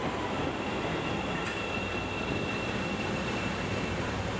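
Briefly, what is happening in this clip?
Chicago 'L' Red Line train of Bombardier 5000-series cars pulling into an underground subway station, its wheels rumbling and clattering on the rails.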